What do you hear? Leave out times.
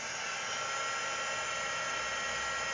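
A few light handling clicks.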